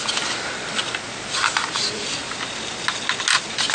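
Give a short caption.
Plastic Lego bricks clicking and rattling as a Lego toy revolver is handled.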